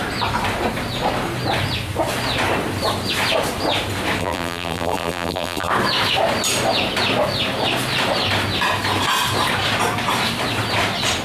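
Birds calling in the background: a dense run of short, falling chirps, several a second, louder through the middle, over a faint steady low hum.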